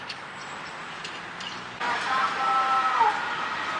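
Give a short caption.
Outdoor street ambience with a vehicle moving slowly over pavement.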